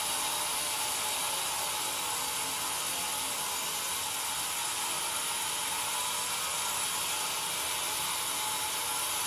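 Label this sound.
bandsaw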